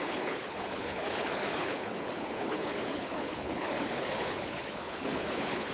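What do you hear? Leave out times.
Freight train cars (tank cars, covered hoppers and autoracks) rolling past close by, a steady noise of steel wheels running on the rails.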